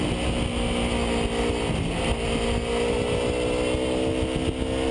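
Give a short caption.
Aprilia RSV4 V4 engine heard from the rider's seat at high road speed. Its note falls and rises with the throttle.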